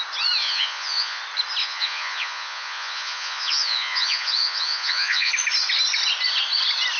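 European starling singing: a varied jumble of short whistles sliding down in pitch, with a quick rattling run of clicks a little past the middle, over a steady background hiss.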